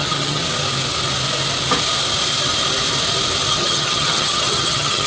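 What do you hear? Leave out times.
Steady hiss of background noise.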